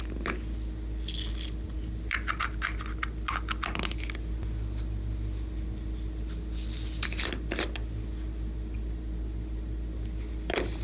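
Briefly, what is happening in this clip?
Sequins and glitter being shaken and tipped out of small boxes and a cupcake cup onto slime: scattered light ticks and clicks and short rustling spells, over a steady low hum.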